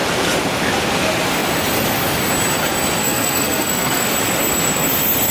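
Freight train of open high-sided goods wagons rolling past close by: a steady, loud noise of steel wheels running on the rails, with a thin high squeal over it from about two seconds in.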